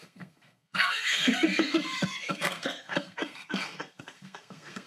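Men laughing hard in high-pitched, wheezing bursts, starting about a second in.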